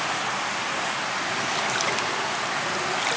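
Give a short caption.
Indoor swimming pool water splashing and lapping in a steady wash of noise.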